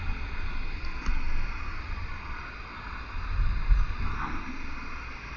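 Room tone: a steady hiss and low rumble, with a faint click about a second in.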